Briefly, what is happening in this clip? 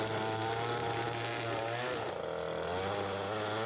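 Echo 2620T two-stroke string trimmer running with .105 line, its revs rising and falling as it cuts grass.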